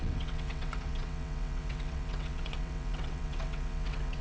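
Computer keyboard being typed on: faint, irregular key clicks over a steady electrical mains hum.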